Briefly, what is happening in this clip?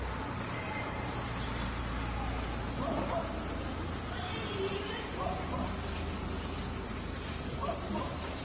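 Crickets chirring: a steady, high, unbroken trill.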